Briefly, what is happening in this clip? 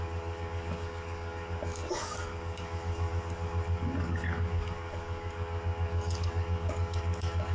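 Steady low electrical hum with scattered light clicks and knocks of a Walther .22 pistol's steel slide, frame and recoil spring being handled, as the spring that has just sprung off is worked back into place.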